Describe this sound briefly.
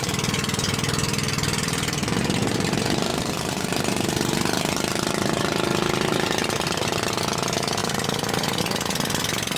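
Bangka outrigger boat's engine running steadily under way, with the hiss of water and wind over the boat.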